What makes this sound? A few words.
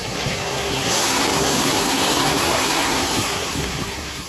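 ocean waves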